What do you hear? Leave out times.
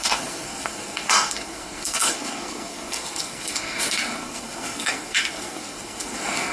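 Irregular sharp clicks and taps of gloved hands handling a gas mask's metal-fitted drinking canteen, its coiled metal hose and the rubber mask. About a dozen small knocks.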